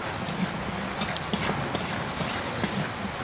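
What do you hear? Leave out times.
Spatula stirring potatoes and onions in a metal kadai.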